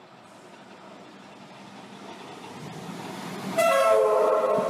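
Comeng electric train approaching slowly, its rumble growing steadily louder. Near the end its horn sounds in one loud, sudden blast lasting over a second.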